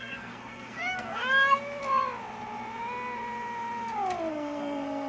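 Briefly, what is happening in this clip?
Domestic cat meowing.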